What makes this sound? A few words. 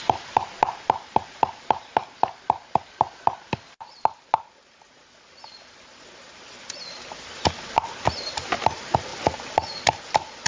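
mortar and pestle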